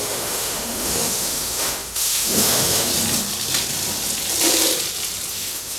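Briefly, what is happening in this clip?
Water from a garden hose spray nozzle hissing and spattering on a car's windshield and bodywork. It surges louder at moments as the spray is swept across the car.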